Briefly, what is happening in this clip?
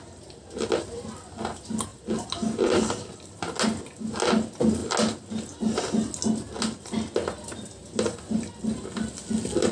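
Close-miked crunching and chewing of hard, brittle white chips coated in black paste.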